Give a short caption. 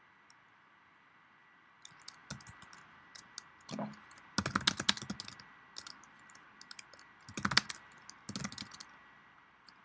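Typing on a computer keyboard.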